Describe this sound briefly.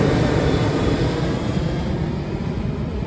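Jet airliner flying past.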